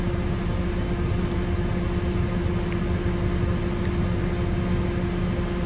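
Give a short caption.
Combine harvester with its corn header engaged, heard from inside the cab: a steady drone of engine and threshing machinery with a constant hum.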